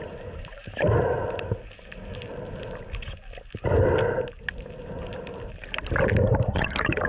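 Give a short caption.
Underwater sound heard through a camera housing.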